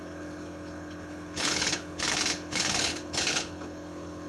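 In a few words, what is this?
impact wrench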